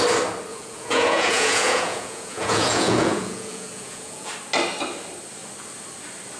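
Kitchen drawer sliding on its runners, three times in quick succession, each slide under a second. Two light knocks follow about four and a half seconds in.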